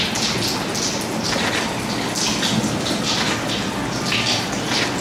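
Running water splashing irregularly, several splashes a second, as a tortoise pond is slowly filled with fresh water.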